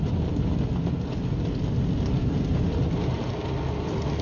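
Automatic car wash running outside the car, heard from inside the cabin as a steady rumbling wash of noise.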